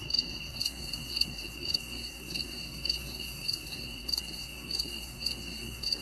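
Night insects chirping: a regular pulsed chirp, about three a second, over a steady high trill. It cuts in abruptly just after the start and runs on past the end.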